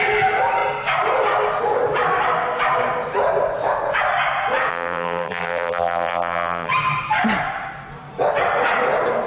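Dogs in a shelter kennel barking over and over, with a short lull about seven and a half seconds in.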